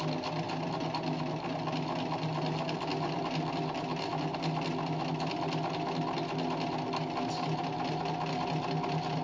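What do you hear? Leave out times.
Domestic sewing machine stitching continuously for free-motion embroidery, the needle working through hooped fabric. Its motor whine holds steady at speed.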